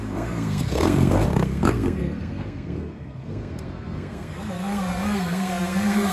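Off-road dirt bike engine revving hard under load while climbing a steep dirt hill. The pitch swoops up and down about one and a half seconds in, then is held high and wavers through the second half.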